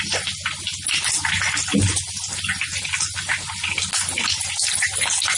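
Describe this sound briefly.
Batter-coated marinated prawns frying in hot oil in a pan.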